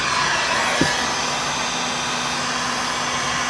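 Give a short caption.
A Porter-Cable heat gun runs with a steady blowing hiss and a faint motor hum, shrinking a solder-seal connector onto twisted wires.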